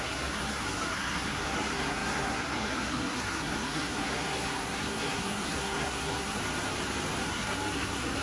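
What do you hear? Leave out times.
Walk-behind floor scrubber-dryer running steadily: an even motor and suction noise with a few steady tones held over it, at constant loudness throughout.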